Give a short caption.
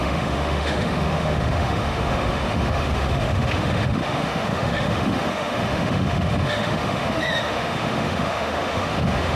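A 25 hp AquaMaster floating fountain spraying, heard as a steady rushing hiss of its water jets falling back onto the lake surface.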